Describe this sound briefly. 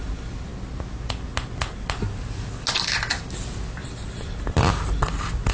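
Makeup being crumbled by hand into an empty glass dish: scattered crunches and scrapes with light taps and clicks on the glass, at irregular intervals.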